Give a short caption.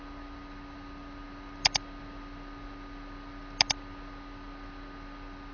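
Computer mouse button clicks over a steady low hum.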